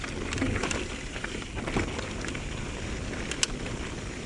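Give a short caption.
Mountain bike rolling down a rocky dirt singletrack: a steady rush of tyre noise, broken by frequent clicks, knocks and rattles as the bike goes over rocks and roots.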